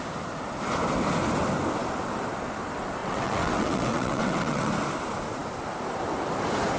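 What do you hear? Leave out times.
Ocean surf breaking and washing in.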